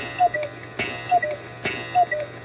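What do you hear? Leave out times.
Antique German cuckoo clock calling the hour.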